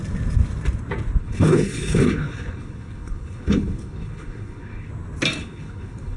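Several separate metal clanks and knocks, the loudest about one and a half seconds in and again near the end, as the heavy steel flail mower is shoved and levered into place under the tractor.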